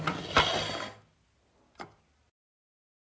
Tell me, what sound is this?
Platos en la mesa
They were putting the dishes on the table and I thought the sound was particular so I recorded it.